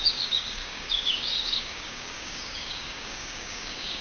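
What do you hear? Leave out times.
Small birds chirping and singing in quick, overlapping high-pitched phrases over a steady outdoor hiss, with a couple of quieter stretches.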